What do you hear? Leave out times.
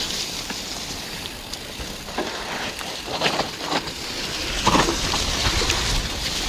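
Mountain bike on a dirt trail.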